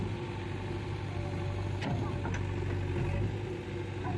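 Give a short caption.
Heavy diesel engine running at a steady low speed, its level rising and falling a little.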